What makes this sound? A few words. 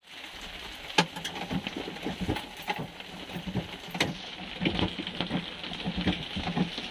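rain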